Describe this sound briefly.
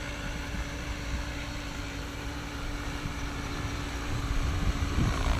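Electric radio-controlled helicopter (MSH Protos Max V2) in flight, its rotor and motor humming steadily.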